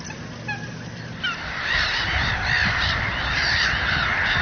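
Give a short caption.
A faint steady low hum.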